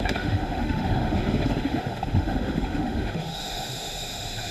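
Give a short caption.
A scuba diver breathing through a regulator, heard underwater.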